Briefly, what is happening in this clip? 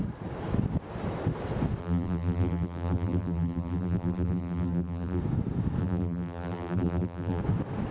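Wind buffeting the microphone of a camera riding along on a moving bicycle: a steady, gusting low rumble.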